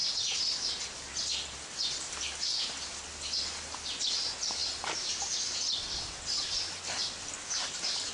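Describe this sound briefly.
Small birds chirping: many short, high chirps in quick succession, over a faint outdoor background.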